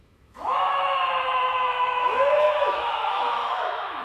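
Kendo kiai: long, drawn-out shouts from more than one kendoka, overlapping, starting suddenly about half a second in and held loudly.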